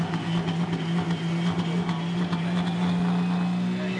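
Pro stock pulling tractor's turbocharged diesel engine revved and held at high rpm on the starting line, one steady pitch, before it launches the pull.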